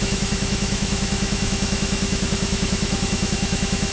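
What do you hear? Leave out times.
8mm film projector running: a steady mechanical hum with a fast, even clatter and a constant low tone, unchanging throughout.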